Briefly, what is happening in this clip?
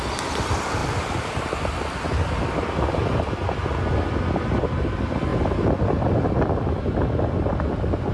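Wind rushing over the microphone while riding an electric scooter, with road noise beneath.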